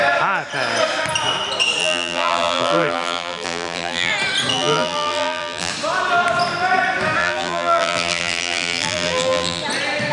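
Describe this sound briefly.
Basketball game sounds in a gym: a ball bouncing on the hardwood floor, with indistinct shouts from players, echoing in a large hall.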